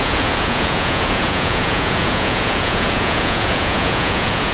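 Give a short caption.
Loud, steady static hiss from an FPV video receiver's recording with no signal coming in.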